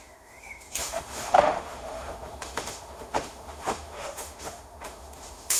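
Fibreglass mould being worked free of its waxed plug by hand: an irregular series of sharp cracks and knocks, the loudest about one and a half seconds in.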